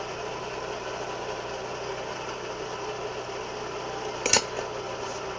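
Steady hum of a running blacksmith's forge, with a single sharp metallic clink a little past two-thirds of the way through.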